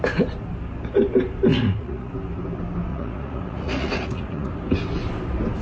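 Tabby cats sparring: a few short, low cat calls with falling pitch in the first two seconds, then two brief hiss-like bursts about four and five seconds in.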